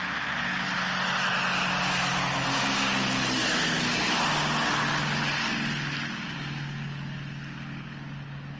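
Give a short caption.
Douglas DC-6's four Pratt & Whitney R-2800 radial piston engines and propellers at takeoff power during the takeoff roll and liftoff.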